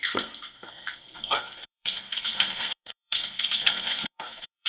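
Bathtub water splashing and sloshing as a squirrel paddles through it, in irregular splashes, with the sound cutting out to dead silence several times.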